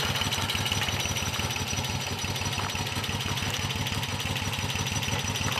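Moto Guzzi motorcycle's transverse V-twin engine idling with a steady, even beat.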